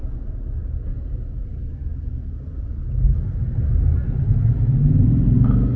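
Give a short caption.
Street traffic.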